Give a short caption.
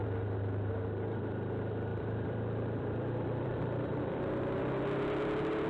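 Motorcycle engine running under way on a road circuit.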